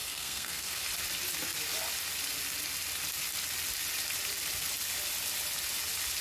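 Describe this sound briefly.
Marinated chicken pieces and chopped onion sizzling steadily in hot sunflower oil in a kadai over a high gas flame. This is a dry, hissing fry that browns the chicken instead of letting it release water.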